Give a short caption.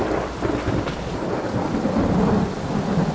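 Heavy rain falling steadily.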